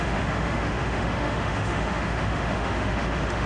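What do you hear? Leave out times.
Komatsu 186-tonne autonomous mining haul truck running steadily with a deep rumble as it moves off slowly under wired remote control.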